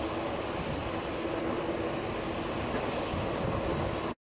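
A twin-turboprop airliner's engines and propellers running steadily, with a steady hum and a faint high whine over the noise. The sound cuts off abruptly near the end.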